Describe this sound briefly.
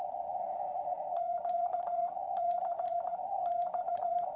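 Morse code sidetone from a QRP Labs QCX transceiver: a single tone of about 700 Hz keyed in dots and dashes from an iambic paddle, over hiss from the receiver's narrow CW filter. The message thanks the other station and describes the rig: QCX at 4 W into an end-fed antenna. Faint clicks run through it.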